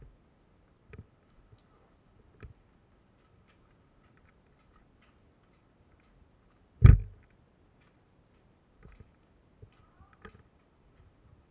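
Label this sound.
knocks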